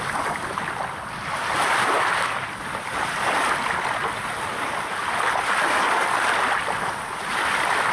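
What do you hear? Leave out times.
Small waves breaking gently on a sandy beach, recorded close up.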